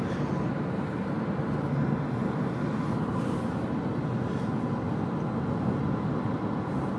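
Steady road and engine noise inside a car cabin at motorway speed.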